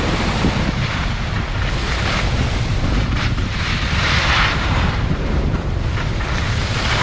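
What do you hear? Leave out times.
Wind buffeting the microphone: a heavy, steady low rumble.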